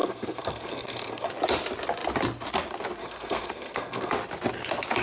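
A cardboard-and-plastic collector's box being opened and handled: irregular clicks, taps and crinkly rustling of packaging.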